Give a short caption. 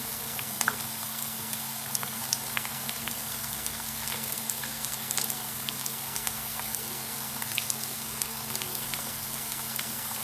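Masala-battered chicken wing pieces deep-frying in hot oil over medium heat: a steady sizzle with scattered crackles and pops.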